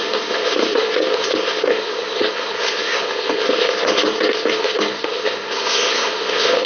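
A utensil scraping and clicking against a plastic jug and a stainless steel mixing bowl as beaten egg whites are spooned out and folded into a quark batter: an irregular run of soft scrapes and sharp clicks, with a cluster of louder clicks past the middle.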